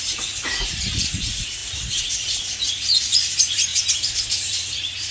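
A roomful of English (exhibition) budgerigars chattering, dense overlapping high chirps and warbles that grow busier about halfway through. A few low bumps come in about half a second in.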